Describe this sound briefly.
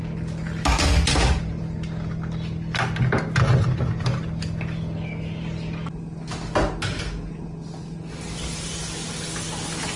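Samsung microwave oven: a few knocks.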